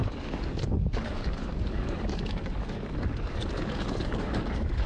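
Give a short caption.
Wind rushing over the microphone, mixed with the constant rattling and knocking of a downhill mountain bike running fast over rough trail. The noise drops out briefly a few times.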